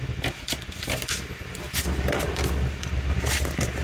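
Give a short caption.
A few faint rustles and soft clicks of paper banknotes being handled and slipped into the clear plastic pouch of a cash-envelope binder.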